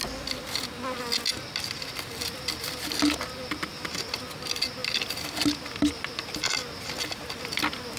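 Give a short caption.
Knife working a bamboo tube: irregular sharp knocks and scrapes, with an insect buzzing steadily in the background.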